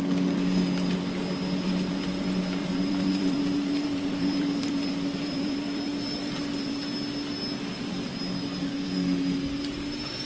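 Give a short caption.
Rock & Rocker 16-inch 15-amp corded electric dethatcher running steadily, a high motor whine over a lower hum, as its tines, lowered to setting two, rake dead grass out of the lawn. It grows quieter as it moves away and louder again over the last part as it comes back.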